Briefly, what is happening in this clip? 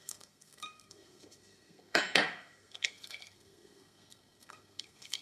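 Scattered clinks and taps of a white ceramic plate knocking against a glass salad bowl as walnuts are pushed off it onto the salad.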